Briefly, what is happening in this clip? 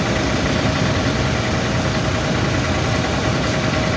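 Steady low rumble of a ship's engine running.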